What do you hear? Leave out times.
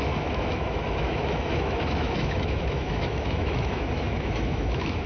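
R68 subway car running on the rails, heard from inside the car: a steady rumble of wheels and running gear.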